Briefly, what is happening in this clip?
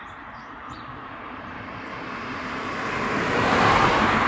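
A car passing on the road.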